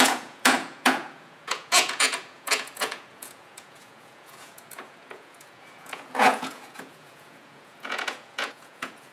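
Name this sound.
hammer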